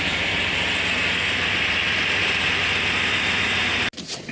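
Steady rushing background noise with a low hum, cutting off abruptly near the end, followed by a few faint clicks.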